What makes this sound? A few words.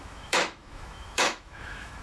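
hammer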